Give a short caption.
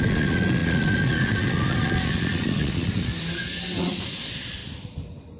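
Passenger coaches of a train rolling past, the wheels rumbling with a steady squeal.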